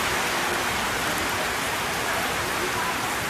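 Steady rain falling, an even hiss that holds at one level throughout.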